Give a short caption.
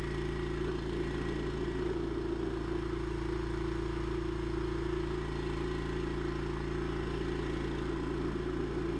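Drain-jetting machine's engine running steadily under load, driving the high-pressure water jet.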